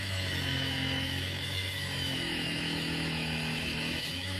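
Small Ryobi cut-off grinder running steadily, its abrasive wheel cutting through a steel threaded rod with a steady high whine.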